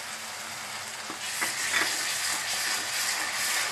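Crushed onion paste sizzling in hot oil in a metal kadhai, with a wooden spoon stirring and scraping the pan. The sizzle grows louder about one and a half seconds in, as the stirring spreads the paste through the hot oil.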